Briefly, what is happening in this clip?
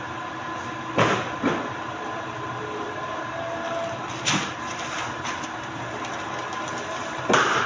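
Polar 115 guillotine paper cutter running with a steady hum, while stacks of paper are handled at its table.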